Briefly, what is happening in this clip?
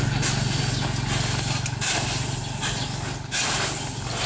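A long-handled hoe scraping and pushing through a heap of granular fertilizer on a plastic tarp.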